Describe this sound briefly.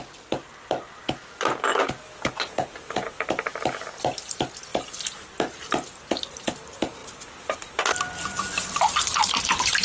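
Hands seasoning a raw goose in a metal bowl.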